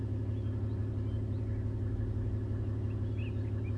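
A vehicle engine idling steadily, with a few short bird chirps over it.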